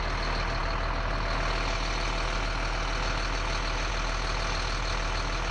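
Caterpillar C7 7.2-litre inline-six turbo diesel idling steadily, heard close up in the engine bay.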